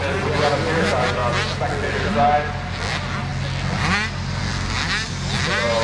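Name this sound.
dirt bike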